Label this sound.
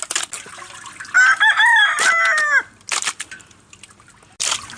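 rooster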